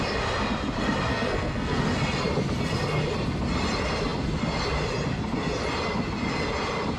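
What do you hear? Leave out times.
Level-crossing warning bell ringing in a steady repeating pulse as a freight train approaches.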